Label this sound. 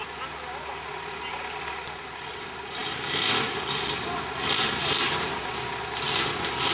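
race car engine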